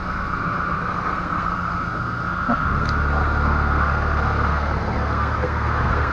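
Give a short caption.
Outboard motor of an inflatable boat running steadily, with a constant low hum.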